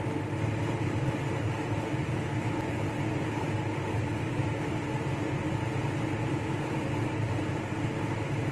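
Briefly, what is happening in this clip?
Steady hum of a fan or air-handling blower running at an even pitch.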